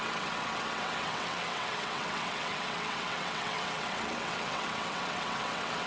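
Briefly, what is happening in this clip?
Generator engine running steadily at a constant speed, a continuous even drone with a steady hum.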